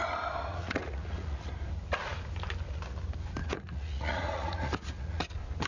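Shovel scraping into gravelly dirt and tossing it, with many sharp knocks of stone and a longer scrape twice, just after the start and about four seconds in; a steady low rumble runs underneath. The scraping is a shovel backfilling around a buried access box.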